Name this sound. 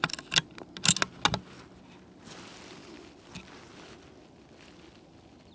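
rifle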